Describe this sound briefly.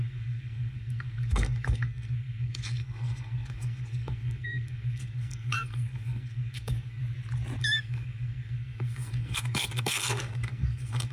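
Young kittens moving about in a cardboard box: scratchy rustling and knocks of paws on cardboard and blanket, with a few faint, short high mews, over a steady low hum.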